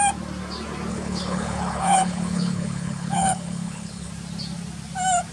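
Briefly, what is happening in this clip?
Infant macaque crying.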